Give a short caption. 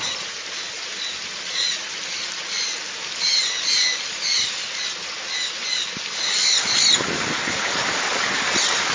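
Many small parrot-type birds chirping in short, repeated high calls.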